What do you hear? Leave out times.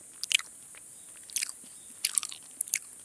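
Close-miked mouth sounds of eating rice with fish curry and fried fish by hand: chewing and crunching.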